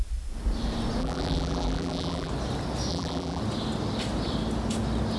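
Street background ambience: a steady low hum and noise, with small birds chirping repeatedly over it, starting about half a second in.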